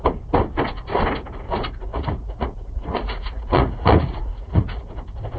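Irregular light clicks and knocks from a cable-fishing rod and cable tapping and scraping against the metal framing of a suspended ceiling as they are pushed through, with two louder knocks about three and a half seconds in.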